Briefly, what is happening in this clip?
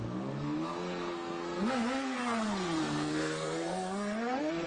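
Race-tuned sports-prototype engines at full throttle on a hill climb: the pitch climbs through each gear and drops sharply on the shifts. One car passes close by with a quick falling pitch.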